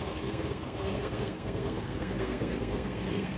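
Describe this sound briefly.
1998 Corvette C5's LS1 V8 with a big stage 2 camshaft, not yet tuned, running at idle.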